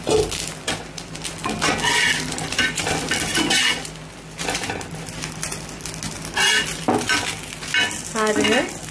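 Banana-leaf-wrapped fish parcels sizzling in oil on a tawa, while a metal spatula scrapes and knocks against the pan several times, lifting and turning them to check they are fried.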